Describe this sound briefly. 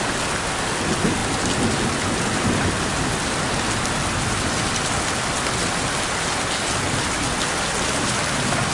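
Steady rain falling, an even hiss with a few scattered drop ticks.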